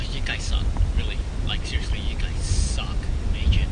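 A man whispering, heard as short breathy hisses and consonants, over a steady low rumble.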